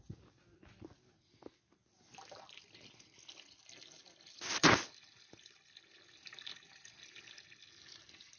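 Liquid poured from a plastic bucket into a large steaming cauldron, splashing and trickling, with one brief loud noise about halfway through.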